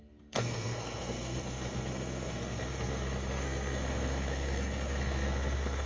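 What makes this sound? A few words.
food chopper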